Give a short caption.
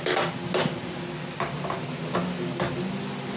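Metal engine parts clicking and clanking as a Honda GX120 engine is reassembled by hand, while its flywheel is set in place.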